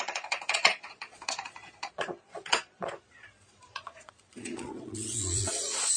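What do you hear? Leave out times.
Rapid clicks, ticks and knocks of wooden parts and screws being handled and driven by hand.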